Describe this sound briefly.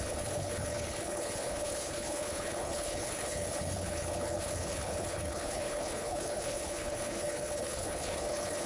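Compressed-air paint spraying: a gravity-feed spray gun hissing as it sprays paint, over the steady hum of the compressor motor running.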